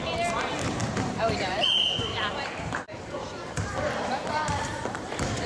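A basketball bouncing on a wooden gym floor during play, amid the voices of players and spectators in the hall. A brief steady high tone sounds about two seconds in.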